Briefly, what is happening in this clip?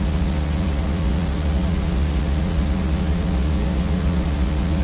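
Steady electrical hum with a faint hiss, otherwise near silence.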